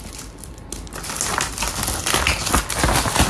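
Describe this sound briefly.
A gift's wrapping being torn open and crumpled by hand, in irregular crinkling bursts with a few sharper rips.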